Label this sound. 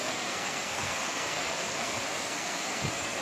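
waterfall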